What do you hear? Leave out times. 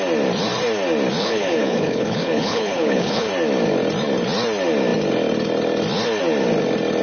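Small two-stroke chainsaw engine running on a test after a rebuild with a new piston and carburettor.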